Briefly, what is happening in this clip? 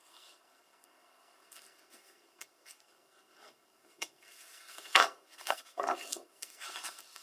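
Folded paper signatures being worked by hand.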